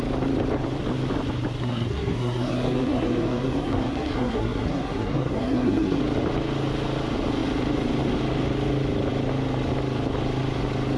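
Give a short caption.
Motorcycle engine running at low road speed, heard close from the rider's seat, its pitch drifting gently up and down with the throttle as the bike rolls along.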